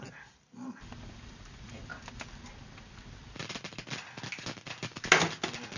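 Cooking noise at the stovetop: a steady sizzling hiss, then a quick run of sharp crackles and clacks from the pans in the last two seconds or so, loudest about five seconds in.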